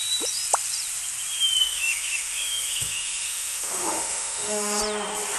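Nature ambience of insects droning steadily, with birds chirping. Near the end a low, drawn-out animal call lasts about two seconds.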